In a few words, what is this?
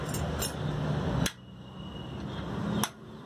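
hand tools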